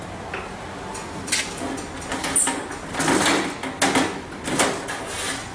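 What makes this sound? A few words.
sheet metal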